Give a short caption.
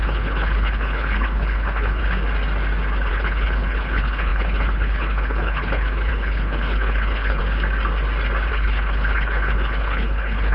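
Steady hiss with a constant low hum, the noise floor of a night-vision security camera's microphone.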